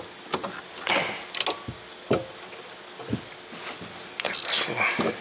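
Handling noise of a spinning rod and reel being worked in a boat: scattered sharp clicks and knocks, the loudest two about one and a half seconds in, then rustling near the end.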